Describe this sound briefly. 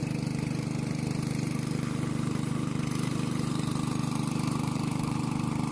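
Small engine running steadily at one constant speed, most likely the motor of a water pump draining the ditch through a blue hose.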